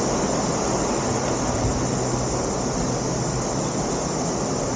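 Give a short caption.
Steady rushing of a waterfall and stream, with a constant high-pitched insect chorus over it.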